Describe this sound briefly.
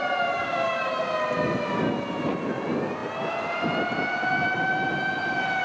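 Several fire engine sirens wailing at once, each slowly rising and falling in pitch out of step with the others, over a low rumble of city traffic.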